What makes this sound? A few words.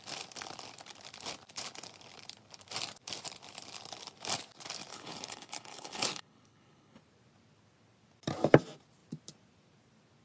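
plastic bag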